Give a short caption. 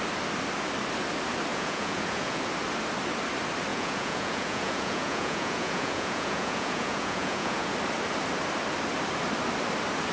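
Steady, even rushing of river water pouring over a weir.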